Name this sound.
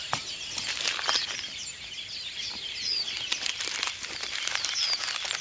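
rooster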